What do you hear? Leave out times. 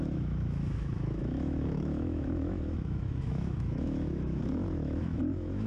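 KTM dirt bike engine revving up and down under way on a rough trail, heard up close with wind and rattle from the bike.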